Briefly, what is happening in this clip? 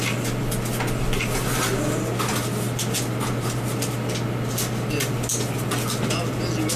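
A steady low electrical hum, with scattered faint clicks and faint indistinct talk in the background.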